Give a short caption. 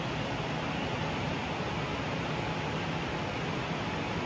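WashTec SoftCare Bravo rollover car wash's drying blowers running: a steady, even rush of air with a faint constant whine.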